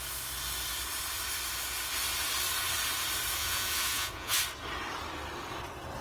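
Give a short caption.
Oxy-fuel cutting torch hissing loudly as its cutting jet burns through the steel of a truck frame.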